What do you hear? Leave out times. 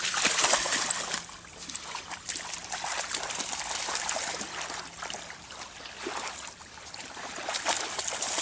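Dogs playing.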